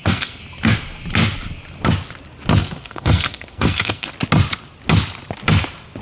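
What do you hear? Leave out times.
A tool striking repeatedly.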